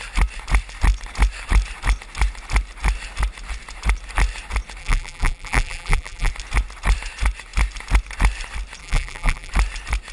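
A runner's footfalls while running canicross behind the dogs: steady, even thuds at about three a second.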